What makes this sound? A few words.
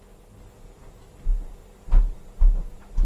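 thump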